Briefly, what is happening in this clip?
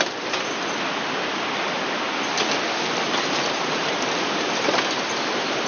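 Wooden cart rattling and clattering as it rolls along a gravel road, over a steady rushing noise.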